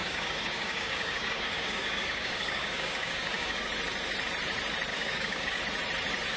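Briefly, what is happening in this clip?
Portable band sawmill running, its blade sawing lengthwise through a teak log: a steady, even machine noise with no breaks.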